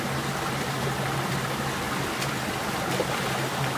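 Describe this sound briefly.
A small waterfall pouring steadily over rocks into a stream.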